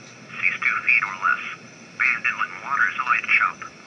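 NOAA Weather Radio forecast on 162.450 MHz, a voice reading the weather, played through the Bearcat 101 scanner's built-in speaker. It comes in two phrases and sounds thin, with no bass, as a small receiver speaker sounds.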